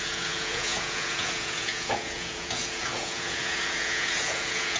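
Masala-coated chicken pieces sizzling as they dry-roast in oil in a steel kadai on a low flame, stirred and scraped with a wooden spatula. There are a few light scraping knocks and a steady low hum underneath.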